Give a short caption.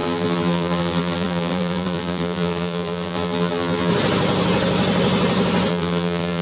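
Spray gun hissing as paint is sprayed onto a car door, over a steady machine hum; the hiss swells now and then.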